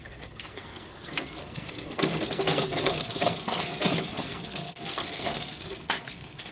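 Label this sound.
scooter engine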